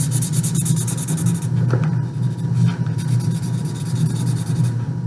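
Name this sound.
marker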